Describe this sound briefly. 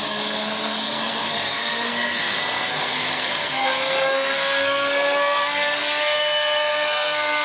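CNC router spindle with a V-bit cutting grooves into MDF, with dust extraction sucking through a hose at the bit. Steady, loud machining noise with high whining tones that shift in pitch now and then.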